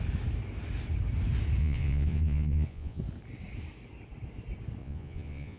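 A dry microfibre towel rubbed hard across a truck's coated paint, a low scrubbing noise that stops abruptly about halfway through; quieter background follows.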